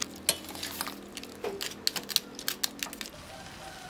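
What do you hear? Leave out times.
Spatula clattering and scraping against a stainless-steel pot while crab, shrimp and corn are stirred through a sauce over the heat, with a steady sizzle underneath.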